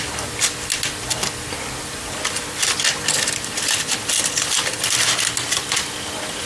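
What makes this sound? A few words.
pivot wire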